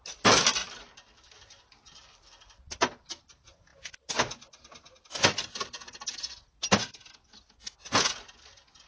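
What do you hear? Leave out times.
Arrows shot from a spring-steel bow striking a wooden shed wall and a plastic jug target.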